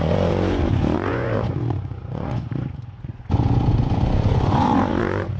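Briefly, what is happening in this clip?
Husqvarna 350 four-stroke single-cylinder motocross bike being ridden hard on a dirt track, the engine revving up and falling back again and again as the throttle is worked. It is near at times and farther off at others, and the sound breaks off sharply a few times.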